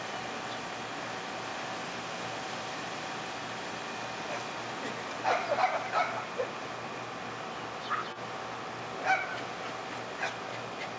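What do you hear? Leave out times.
Small puppy yapping in short, high barks.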